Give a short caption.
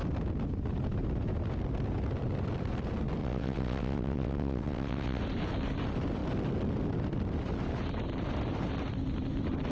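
A small boat's engine running steadily under way, with a steady low hum, mixed with heavy wind buffeting the microphone.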